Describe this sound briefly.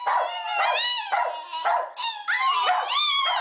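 Italian greyhound crying and howling for attention.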